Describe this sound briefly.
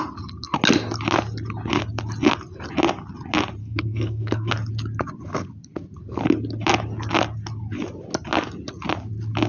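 Close-up crunchy biting and chewing of a hard, chalky white mineral bar: dense, irregular crisp cracks and grinding crunches as pieces break off between the teeth, with a few louder snaps.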